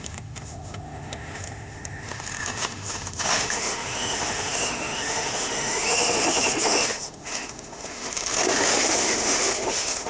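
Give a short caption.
Stock brushed electric motor and gear train of a 1/18-scale FMS FCX18 Hummer EV RC rock crawler whining as it crawls over rock.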